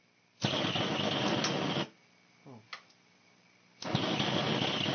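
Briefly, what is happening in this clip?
Gas blowtorch being lit: a few clicks, a short burst of hissing gas from the opened valve.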